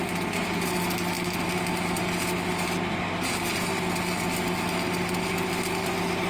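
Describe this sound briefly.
Crackling, hissing arc welding at the steel splice joint of a concrete pile, over an engine running steadily.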